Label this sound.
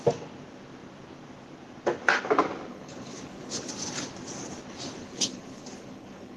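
handling noise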